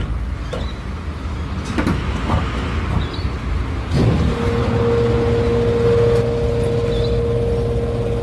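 Motor vehicle running with a low rumble and a few clicks and knocks; about three and a half seconds in, a steady hum sets in and holds.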